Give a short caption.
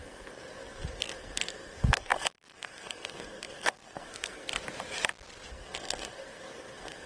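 Hydrochloric acid poured in a thin stream from a plastic jug into a plastic soda bottle: a steady trickle with a few sharp clicks scattered through it.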